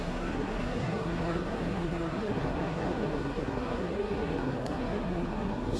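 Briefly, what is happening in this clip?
A steady machine hum and rumble with several held low tones.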